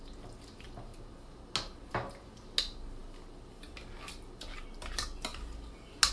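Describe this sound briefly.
Large serving spoon pressing thick tomato sauce down into rigatoni in a metal springform pan: small wet squelches and sticky clicks.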